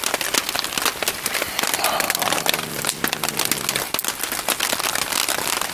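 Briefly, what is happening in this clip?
Heavy rain drumming on a plastic tarp shelter, mixed with the snapping and crackling of a wood campfire.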